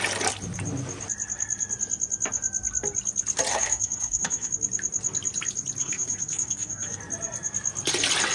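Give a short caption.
Red oily siri paye broth being scooped with a steel mug and poured into a clay pot and a plastic bucket: a long run of splashing and glugging liquid.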